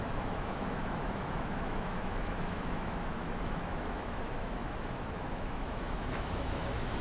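Boeing 787-9 on final approach, its jet engines a steady distant rumble with no clear whine.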